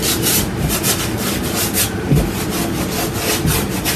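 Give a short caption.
Stiff bristle brush scrubbing acrylic paint onto a stretched canvas in quick back-and-forth strokes, in two spells with a pause between, and a couple of sharp knocks against the canvas.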